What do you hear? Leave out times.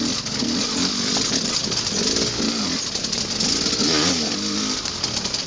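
Enduro dirt bike engine heard from on board the bike, revving up and down again and again as it is ridden over a rocky trail.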